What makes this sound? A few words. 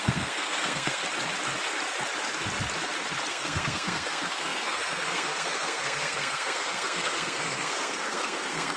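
flowing water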